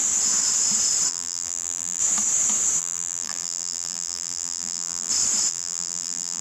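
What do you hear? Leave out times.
Insects chirping.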